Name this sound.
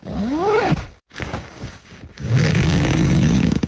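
dog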